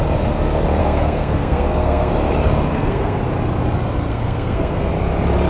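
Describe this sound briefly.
Honda Forza 250 (MF17) scooter's single-cylinder engine running under way, heard from the rider's position with road noise.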